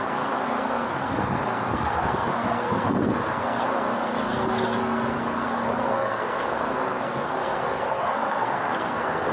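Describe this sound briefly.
Crickets trilling steadily in a thin high-pitched tone over a low background rumble.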